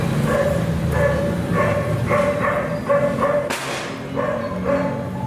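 A dog barking repeatedly in short barks, a few a second and unevenly spaced, with one sharp click about three and a half seconds in.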